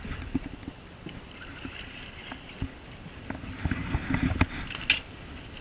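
Deck noise on a fishing boat on the water, with scattered light clicks and knocks as a chub mackerel is reeled in and swung aboard. A cluster of louder knocks comes about four to five seconds in.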